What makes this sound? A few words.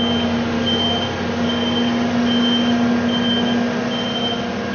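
reversing alarm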